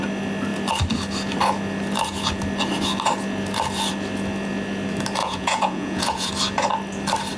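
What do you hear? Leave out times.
Kitchen knife cutting a yellow bell pepper on a wooden cutting board: the blade trims the pith and slices the flesh into strips, with irregular taps and scrapes of the knife against the board.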